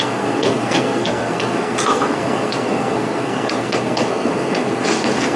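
Light, irregular clicks and taps of a pen stylus on a writing surface while a short line of text is written by hand, about a dozen over the few seconds.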